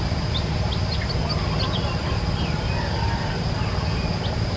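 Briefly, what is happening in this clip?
Newly hatched chicks peeping.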